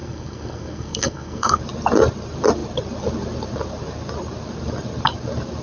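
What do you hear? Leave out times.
Slate pencil sticks being bitten and chewed close to the microphone.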